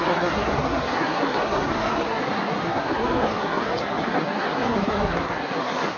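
Fast, shallow mountain river rushing over rocks close by, a steady hiss of white water that eases a little about five and a half seconds in.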